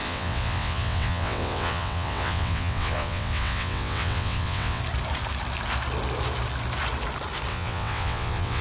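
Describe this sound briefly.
Steady crackly rustle of footsteps and legs brushing through grass, with a low wind rumble on the phone's microphone.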